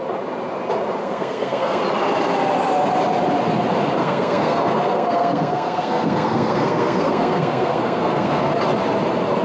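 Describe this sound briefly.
São Paulo Metro Line 1 train pulling into the platform: wheels rumbling and clacking over the rails with a thin whine.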